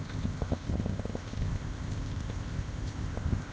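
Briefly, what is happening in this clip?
Motorbikes riding along, their small engines running under a steady low rumble of wind on the microphone.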